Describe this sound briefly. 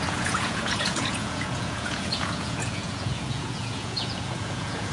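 Water splashing and dripping in a metal basin as whole squid are washed by hand, rubbed under the water and lifted out dripping, with scattered small splashes.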